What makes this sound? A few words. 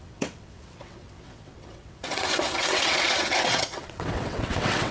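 bicycle chain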